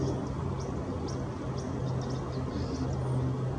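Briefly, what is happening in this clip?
Twin-turboprop transport aircraft climbing out after takeoff.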